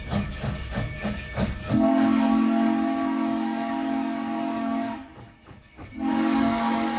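Narrow-gauge steam locomotive working with a rhythmic beat of about three strokes a second, then its steam whistle blows a long, low blast of several notes at once about two seconds in. The whistle breaks off briefly and sounds again near the end.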